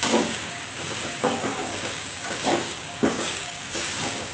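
Coriander leaves, coconut and tomato sizzling in oil in a steel kadai while a spatula stirs them, scraping the pan in about four strokes. This is the quick sauté of the coriander leaves for chutney.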